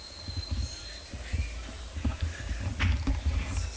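Low, irregular thumping rumble from a handheld camera being carried at walking pace: footsteps and handling noise on the microphone. A faint steady high tone sounds for about the first second.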